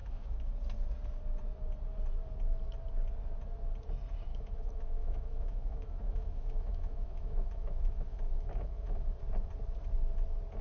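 Interior rumble of a 2014 Daihatsu Xenia R with manual transmission driving slowly: engine and road noise heard from inside the cabin, with a faint steady tone above it.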